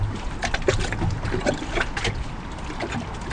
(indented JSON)
{
  "title": "Kungsholmen, Stockholm, Suecia - wooden platform",
  "date": "2016-08-11 19:01:00",
  "description": "Lloc tranquil enfront del mar.\nQuiet in front of the sea.\nLugar tranquilo, delante del mar.",
  "latitude": "59.33",
  "longitude": "18.04",
  "altitude": "6",
  "timezone": "Europe/Stockholm"
}